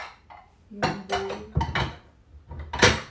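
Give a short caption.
Ceramic dinner plates clinking and clattering as they are stacked onto a cupboard shelf: a dozen or so sharp, ringing knocks at an uneven pace.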